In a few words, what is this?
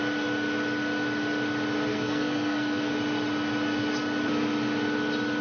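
CNC router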